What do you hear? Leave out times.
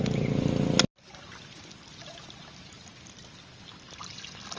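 A thin rod slapping down into shallow water.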